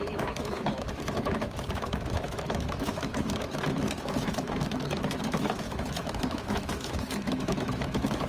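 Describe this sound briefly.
A small wooden cart drawn by two rams rolling and rattling over cobblestones, with the rams' hooves and the walkers' footsteps.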